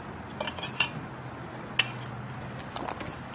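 Minivan power sliding door opening: a faint steady motor hum with a few light clicks from the door mechanism.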